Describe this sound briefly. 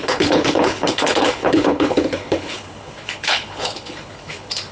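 Knife blade knocking on a wooden tabletop while cutting strips through layered dough.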